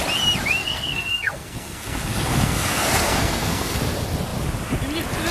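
Small waves breaking and washing up a sandy shore, with wind buffeting the microphone. A single high, drawn-out cry, held and then dropping in pitch, is heard in the first second and a half.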